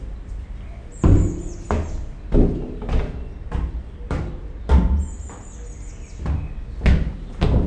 Rijeka, Riteh.uniri, Garage, DIN, Walking